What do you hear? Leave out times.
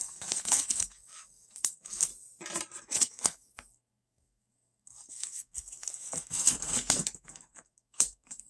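Packaging being torn open by hand on a cardboard mystery box: repeated short tearing and rustling in irregular spurts.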